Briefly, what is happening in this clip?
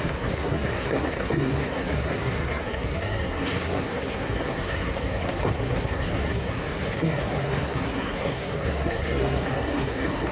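Water rushing and swirling steadily around a whirlpool draining down a central hole, over a low steady hum, with a few short knocks.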